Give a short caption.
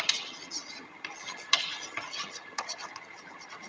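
Chalk writing on a blackboard: faint, irregular taps and short scratches of the chalk strokes.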